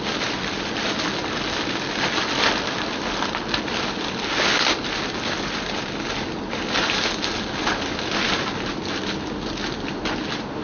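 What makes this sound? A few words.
plastic bag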